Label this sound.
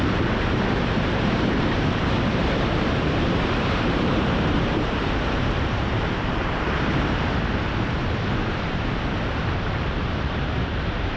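wind noise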